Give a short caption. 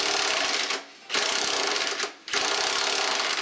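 An impact wrench hammers on a seized, rusted lower control arm bolt in about ten short bursts with brief pauses between them. The bolt is breaking loose and backing out.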